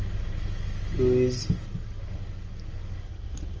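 Steady low background rumble, with a couple of spoken words about a second in.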